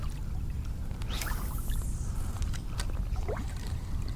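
Shallow water sloshing and splashing around the legs of a person wading, with small scattered splashes and a brief swish about one and a half seconds in.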